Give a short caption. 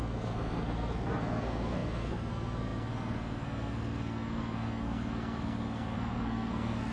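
Motorized bangka outrigger boat under way: its engine runs steadily at cruising speed over the rush of water and wind.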